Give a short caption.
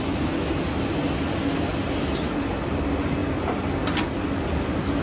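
Woodmaster CNC machining centre with a tilting saw-blade head running, a steady mechanical hum and hiss.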